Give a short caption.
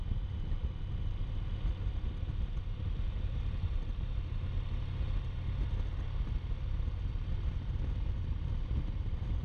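2008 Yamaha Roadliner's air-cooled V-twin engine running steadily at cruising speed, a deep, even rumble under wind and road noise.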